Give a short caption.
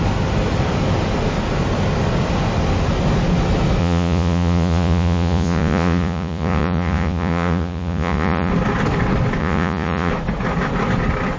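Single-engine ultralight aeroplane heard from inside the cockpit, its engine running steadily under a rushing noise.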